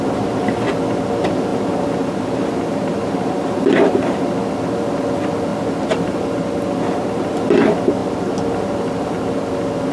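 Two sharp knocks about four seconds apart, the second a quick double, as hands folding a cotton T-shirt bump the work surface, over a low steady room hum.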